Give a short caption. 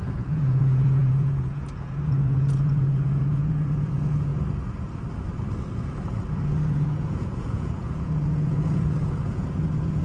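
Dodge Charger R/T's 5.7-litre Hemi V8 heard from inside the cabin at highway speed: a steady low exhaust note over road and tyre noise. The engine swells louder several times as the throttle is pressed and the car picks up speed.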